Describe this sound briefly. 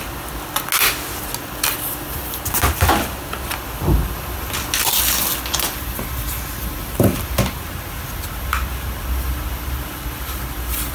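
Handling noises: irregular clicks, taps and rustles of small parts being picked up and set down.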